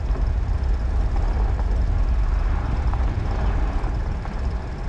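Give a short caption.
Wind buffeting a handlebar camera's microphone as a bicycle rolls over a fresh-snow-covered path, with a steady rush of tyre and riding noise.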